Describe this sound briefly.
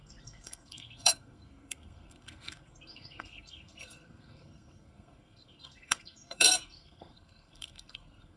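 A handheld metal shredder scraping through a head of cabbage in quick repeated strokes, with birds chirping in the background.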